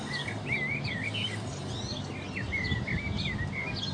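A songbird singing two phrases of quick, wavering notes with a short break between them, over a faint steady low hum.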